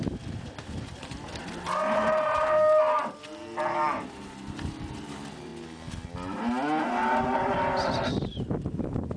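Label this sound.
cattle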